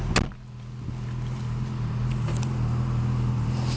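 Engine idling steadily, heard from inside a car, with a single sharp thump about half a second in, after which the sound is briefly quieter.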